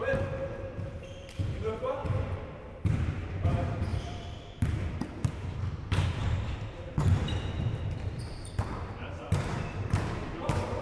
Mont-Saint-Guibert, Belgique - Centre sportif
This is the sportive hall of Mont-Saint-Guibert. This wide hall is used by two villages. This is a great place for sports. Here, a few people are playing volley-ball, as training.